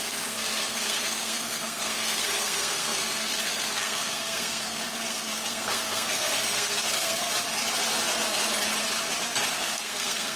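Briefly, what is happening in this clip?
OTC industrial welding robot's pulsed MIG arc laying a weld along a steel beam.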